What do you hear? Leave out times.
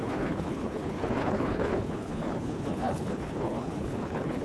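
Wind buffeting a handheld camera's microphone: a loud, steady rushing noise that swells briefly several times.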